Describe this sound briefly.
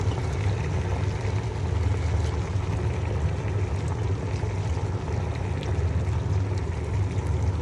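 A steady low hum under an even hiss, with a metal spoon stirring and scraping now and then in a pot of simmering meat-and-tomato broth.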